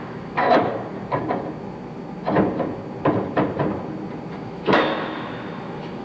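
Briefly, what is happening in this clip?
Steel starting-air valve spindle being ground into its valve housing by hand, turned back and forth with a pin spanner.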